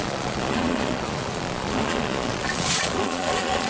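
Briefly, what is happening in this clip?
Light clicks and taps of a metal tool against a wheel-cake griddle's moulds over a steady low hum.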